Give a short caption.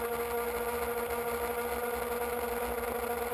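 The engine of a model offshore powerboat running at high revs, heard from on board.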